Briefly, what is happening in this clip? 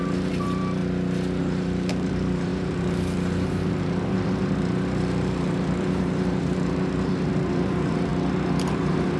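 Engine of a construction machine running steadily at idle.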